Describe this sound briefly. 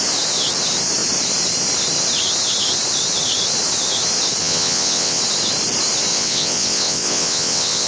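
Dustless (wet abrasive) blaster nozzle spraying a jet of water and abrasive onto a valve cover: a steady, high hiss that never breaks.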